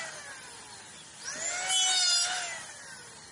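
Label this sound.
electric planer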